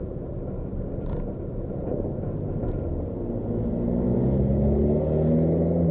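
Low vehicle and road rumble as the camera vehicle slows to a stop. A small truck's engine then draws near and passes close, its note rising slightly and loudest near the end.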